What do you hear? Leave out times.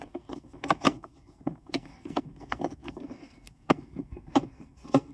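Irregular clicks and knocks of plastic and metal parts being handled on a Makita DLM330SM cordless lawnmower's folding handle and its pivot clamps.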